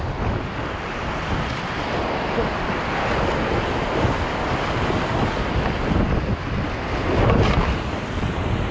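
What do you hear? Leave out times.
Whitewater rapids rushing loudly around a kayak, with the splash of the hull and paddle blades through the waves and wind buffeting the microphone.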